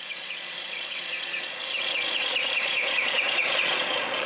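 End mill on a vertical milling machine cutting metal as a rotary table is hand-fed round, to mill a 2.5-inch circle: a steady rasping cut with high scraping chirps repeating several times a second, getting louder about two seconds in.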